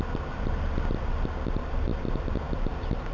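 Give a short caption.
A hen pecking and scratching in the dirt close to the microphone: a dense, irregular run of taps and scuffs.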